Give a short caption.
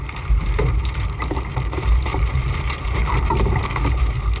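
Water rushing and splashing along the hull and side deck of a hard-heeled Laser 2000 sailing dinghy under way, with wind buffeting the microphone as a constant low rumble.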